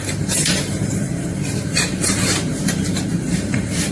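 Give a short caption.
Stainless steel hand-press lemon squeezer being worked, giving a few faint clicks and rubbing sounds over a low steady hum.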